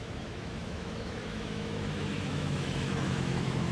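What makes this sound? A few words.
jet engine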